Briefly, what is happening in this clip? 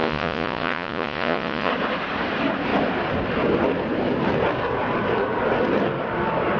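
F-16 fighter jets flying past in a display, their jet engines making a loud, steady rushing noise.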